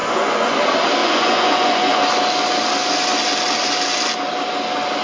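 Metal lathe running with a brass bar spinning in the chuck: a steady motor and spindle noise with a thin high-pitched whine. A second, lower tone joins about one and a half seconds in and stops with a click near the end.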